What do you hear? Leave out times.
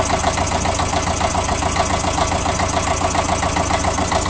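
BUKH diesel motor-generator set running steadily with an even beat.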